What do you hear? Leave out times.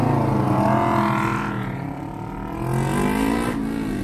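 Car engine running steadily with a fast, pulsing exhaust note.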